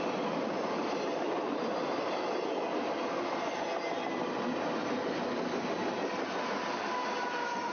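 Double-stack intermodal container freight train passing close by: steady clatter and rumble of its wheels on the rails, with faint thin squealing tones from the wheels.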